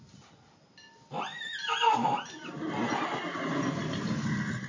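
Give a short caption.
Newborn foal squealing.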